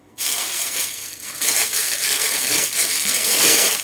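Packaging crinkling and rustling loudly as it is handled, starting about half a second in.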